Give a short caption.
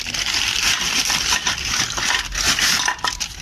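Rustling and scraping noise with light metallic clinks as new suspension parts are handled.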